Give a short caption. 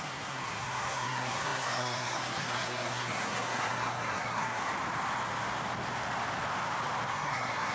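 Road traffic going by, a steady rush that swells and fades as vehicles pass, under a low engine hum that shifts in pitch.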